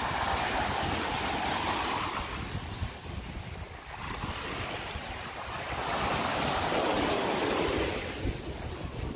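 Choppy sea surf breaking and washing up a sandy shore, swelling louder at the start and again around six and a half to seven and a half seconds in, with wind buffeting the microphone.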